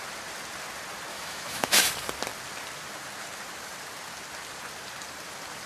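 Steady hiss of light rain, with a brief rustle about one and a half seconds in.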